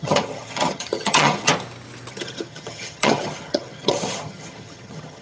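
Handling knocks and clatters as a hot glue gun and a hardened hot-glue crown are picked up and moved about on a stainless steel worktop: a few separate knocks, the loudest about a second in, over a faint steady low hum.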